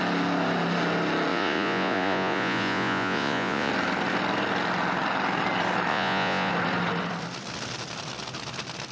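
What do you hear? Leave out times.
Nitro-burning front-engine dragsters running in the lanes with a steady, loud engine note.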